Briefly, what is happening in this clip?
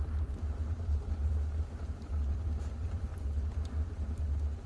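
Homemade steel wood stove burning during its burn-in: a steady, fluttering low rumble of the fire drawing, with a few faint ticks.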